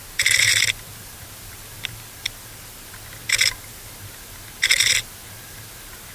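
Three short bursts of rapid rattling clicks, heard underwater from a towed camera rig, over a faint steady low hum.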